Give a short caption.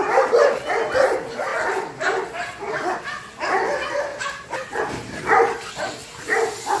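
Large dogs barking.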